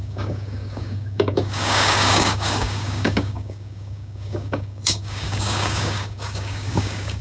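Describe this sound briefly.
Handling of a suitcase record player: scattered small clicks as the tonearm is set back on its rest.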